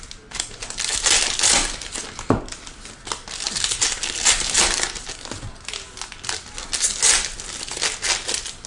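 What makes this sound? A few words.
card pack wrapper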